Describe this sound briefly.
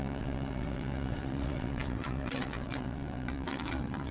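Branson tractor's diesel engine running steadily while its BH200 backhoe digs wet mud, with scattered clanks and knocks from the bucket and linkage.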